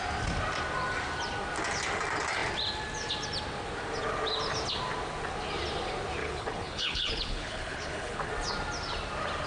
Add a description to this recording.
This is a recording of Corral, by morning in a quiet street. I used Sennheiser MS microphones (MKH8050 MKH30) and a Sound Devices 633.